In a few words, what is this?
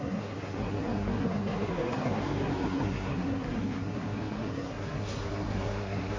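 workshop machinery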